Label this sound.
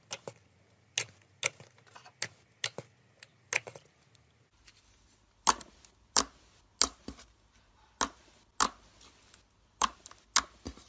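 slime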